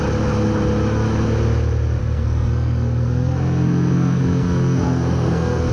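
Motorboat engine running steadily at speed while towing, over the hiss and churn of the wake and spray behind the boat.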